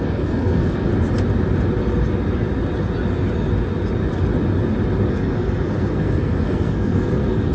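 Steady cabin noise of a jet airliner in flight on descent: engine and airflow noise heard from a window seat, deep and even, with a faint steady hum.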